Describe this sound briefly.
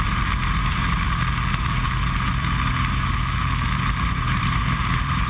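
Kitfox Series 5 light aircraft's engine and propeller at full takeoff power, heard from inside the cockpit through the takeoff roll and climb-out.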